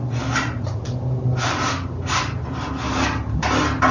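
Short scraping strokes of a paint applicator working chalk paint through a silk-screen stencil on a metal bucket, about two a second, over a steady low hum.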